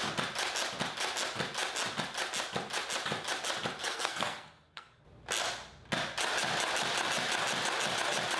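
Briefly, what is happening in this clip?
Nerf Doomlands Double Dealer, a spring-powered pump-action blaster, being primed and fired over and over.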